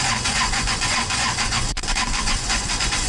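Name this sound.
vehicle engine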